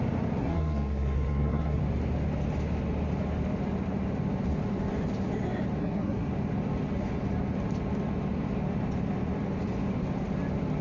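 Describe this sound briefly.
Volvo B7RLE bus's rear-mounted six-cylinder diesel engine running, heard from inside the passenger cabin as a steady low drone with road noise.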